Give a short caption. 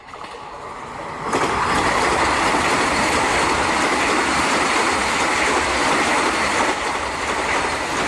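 Vande Bharat Express electric multiple-unit train passing at speed: the sound grows as it approaches.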